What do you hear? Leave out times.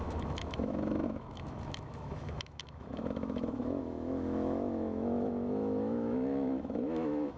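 Enduro motorcycle engine heard from on board while riding a dirt track, revving up and easing off again and again, its pitch rising and falling with throttle and gear changes and dropping briefly several times.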